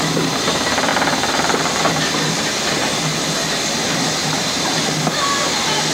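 A train of vintage wooden-bodied passenger coaches rolling slowly past, its wheels and running gear giving a steady rumble on the track.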